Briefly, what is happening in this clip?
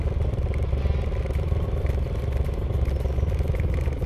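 Motorcycle engine running at low speed on a rough dirt trail, with rattling and clattering as the bike goes over bumps.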